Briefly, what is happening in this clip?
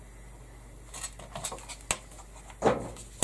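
Small metal cogs clicking and clinking on a plastic cutting mat as they are picked through by hand.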